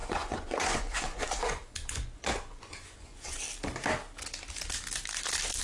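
Foil trading-card pack wrapper crinkling and tearing open as the cards are handled, with about three sharp crinkles a second and a half apart over quieter rustling.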